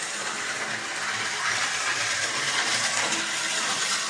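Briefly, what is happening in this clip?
Hornby Rocket model steam locomotive and its coaches running around the track: a steady whirr of the small electric motor and the wheels on the rails.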